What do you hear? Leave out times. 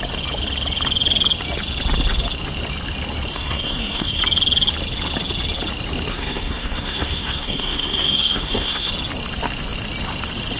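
Night chorus of calling animals.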